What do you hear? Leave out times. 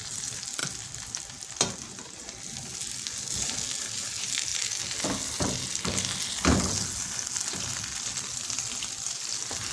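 Egg omelette with tomato and onion sizzling in oil in a metal frying pan.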